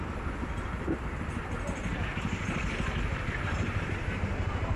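City street traffic noise: vehicles running past in the road, with faint voices of people on the sidewalk.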